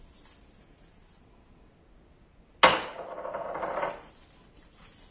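A small glass spice jar set down with a sharp knock about three seconds in. About a second of hands rubbing ground nutmeg into raw pork loin fillets on a wooden cutting board follows it.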